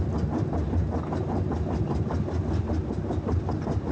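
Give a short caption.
Compact jaw crusher running steadily, its engine humming low while concrete and stone rubble clatters and rattles continuously through the feeder and jaws.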